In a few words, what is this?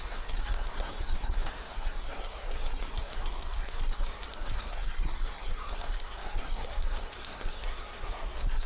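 computer keyboard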